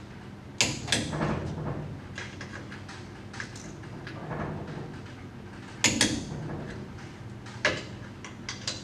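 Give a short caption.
Click-type torque wrench set to 35 foot-pounds being worked on the bolts at a truck's rear axle end: ratchet clicking.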